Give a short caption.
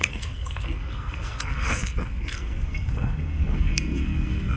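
People eating: chewing, with scattered small crunches and clicks, over a low steady rumble.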